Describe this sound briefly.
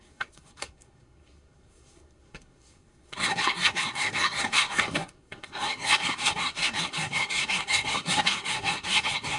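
Hand file scraping back and forth across the bare metal of an old, rusty bubble level clamped in a bench vise.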